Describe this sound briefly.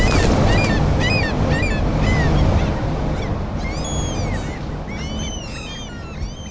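Herring gulls calling: many short, arching cries, overlapping, over a low rumbling noise.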